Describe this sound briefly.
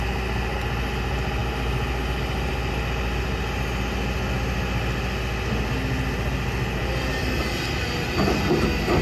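Komatsu PC70 hydraulic excavator's diesel engine running steadily under digging load.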